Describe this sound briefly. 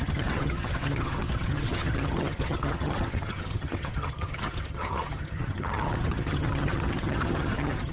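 Enduro mountain bike riding fast down a rocky dirt singletrack, heard from the bike-mounted action camera: a steady rumble of wind on the microphone under a constant rattle of the bike and clatter of the tyres over stones, with many sharp knocks.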